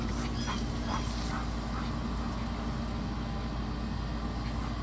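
A dog making a few faint, short sounds in the first second and a half, over a steady low hum.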